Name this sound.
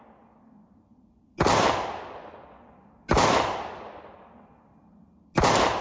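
pistol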